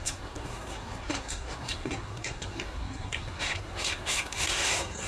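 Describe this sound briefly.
Close-miked eating sounds: wet chewing and smacking clicks from the mouth.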